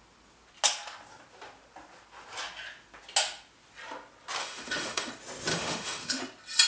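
Things being handled in a cardboard box. There are three sharp knocks spaced a couple of seconds apart, with rustling and scraping of cardboard, busiest in the second half.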